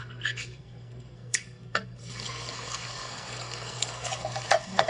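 A few sharp clicks as ring-pull lids are peeled off cans of peaches, then, about two seconds in, a steady sizzling hiss starts up from the hot pot of melted butter and brown sugar.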